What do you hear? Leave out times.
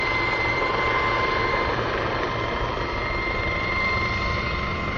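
Radio-controlled scale Bell 222 helicopter in flight, a steady whine of several held tones over a low rumble, pitched down and slowed by half-speed playback.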